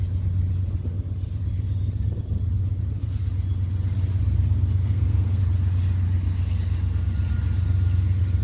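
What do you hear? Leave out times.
A hi-rail rail inspection truck's diesel engine running as it moves along the track.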